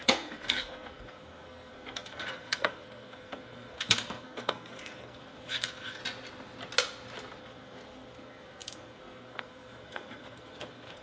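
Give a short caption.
Plastic power-supply connectors and cable bundles clicking and rattling against a desktop computer's sheet-metal case as they are handled and plugged back in: scattered light clicks and clatters at irregular spacing, with a faint steady hum underneath.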